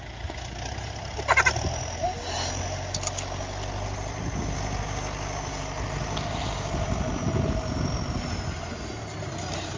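An engine idling steadily in the background, with a few short sharp knocks as pitchforks dig into the muck heap.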